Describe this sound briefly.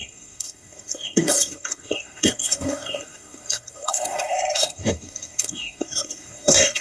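A metal fork clinking and scraping against a glass bowl of macaroni in sharp, scattered taps, with chewing in between. Birds chirp and chickens cluck in the background.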